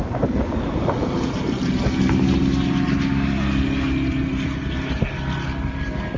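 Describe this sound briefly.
Car engines running hard as two cars race down an airstrip runway.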